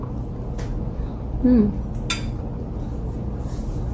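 A short falling 'mm' hum from a person eating, followed about half a second later by a single sharp clink of a metal spoon against a plate, over a low steady background hum.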